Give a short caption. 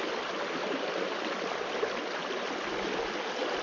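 Shallow stream running fast over stones: the steady rush and gurgle of a riffle close to the microphone.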